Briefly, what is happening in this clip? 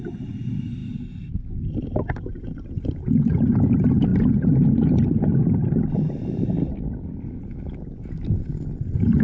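A scuba diver breathing underwater through an Apeks regulator.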